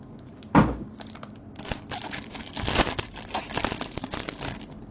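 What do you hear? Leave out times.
Foil trading card pack crinkling and crackling as it is pulled from its box and handled.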